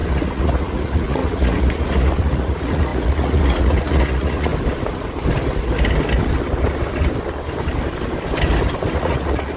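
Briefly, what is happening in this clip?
Vehicle driving slowly over a rough, rocky dirt track.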